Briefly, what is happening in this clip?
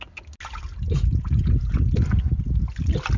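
Hands splashing and churning shallow muddy water while scooping for small fish in a mud pit.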